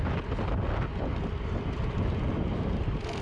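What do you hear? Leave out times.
Wind buffeting an action camera's microphone as a bicycle is ridden fast on a paved road, with the tyres rolling on asphalt and occasional knocks from bumps.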